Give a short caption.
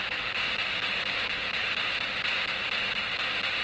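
Spirit box (a radio scanner sweeping rapidly through stations) giving out a loud, steady static hiss.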